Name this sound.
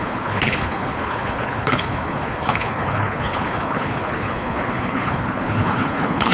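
outdoor ambience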